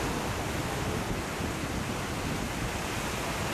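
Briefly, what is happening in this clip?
Steady wash of small waves breaking and lapping along the shore and around moored wooden boats.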